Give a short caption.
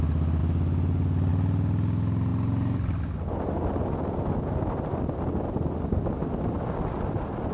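Harley-Davidson V-twin motorcycle engine running under way, climbing in pitch as it accelerates early on and again later.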